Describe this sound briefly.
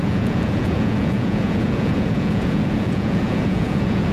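Steady cabin roar inside an Airbus A350-900 on final approach with its landing gear down: engine and airflow noise, with a couple of faint clicks.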